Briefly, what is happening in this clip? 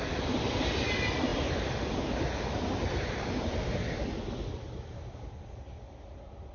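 PKP Intercity ED160 (Stadler FLIRT) electric multiple unit sounding two short horn blasts.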